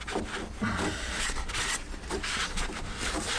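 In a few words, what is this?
rag wiping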